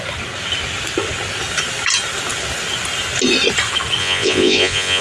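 Gulab jamun dough balls frying in hot oil in a metal wok, a faint steady sizzle. In the second half a perforated slotted spoon knocks and scrapes against the wok a few times as the balls are turned.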